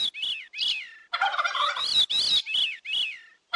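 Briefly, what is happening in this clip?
Bird calls: rapid series of short rising-and-falling notes in three bursts.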